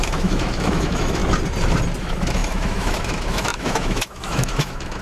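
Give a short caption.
Jeep engine running under load as the vehicle crawls over a rough, sandy and rocky dirt track, the body and fittings knocking and rattling over the bumps, heard from inside the cab.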